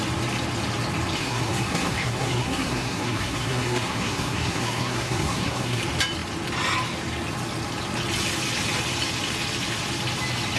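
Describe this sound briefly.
Steady loud rushing hum of water heating on a stovetop burner.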